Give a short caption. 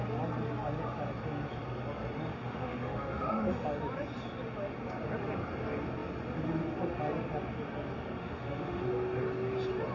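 Indistinct chatter of riders in a boat on a dark ride's indoor waterway, over a steady low hum.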